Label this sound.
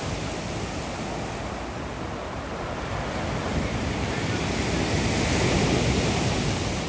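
sea waves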